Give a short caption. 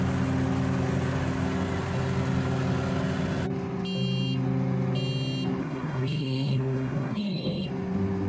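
Maxxi Bimo 102 rice combine harvester's engine running steadily.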